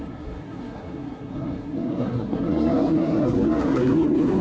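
Quad Mercury 400R outboard engines on a Midnight Express center-console boat running at high speed, a steady engine drone that grows louder as the boat closes in and is loudest near the end, with a hiss of water over it.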